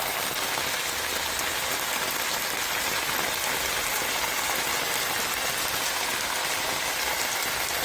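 Chicken breasts, onions and bell pepper strips sizzling steadily in a hot nonstick frying pan, a constant fine crackling hiss.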